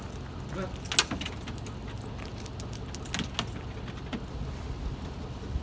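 Light metallic jingling and clinking of dog collar tags and leash clips while leashed dogs are handled, a few separate clinks with the sharpest about a second in.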